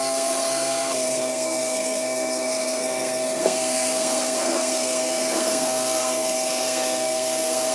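Honda-powered Mi-T-M gas pressure washer running steadily with the hiss of its water jet. The engine's pitch dips a little about half a second in and again near the end.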